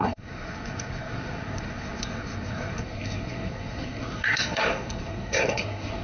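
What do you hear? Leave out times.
Scattered sharp clicks and clinks of kitchen utensils and containers while spices are added to a pot of raw beef and onions.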